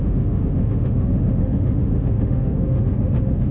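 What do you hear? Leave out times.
Car cabin noise while driving at a steady speed: a low, steady engine hum and tyre rumble.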